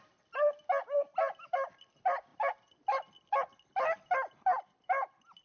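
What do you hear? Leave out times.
A pack of beagles baying in chorus on a rabbit's scent trail.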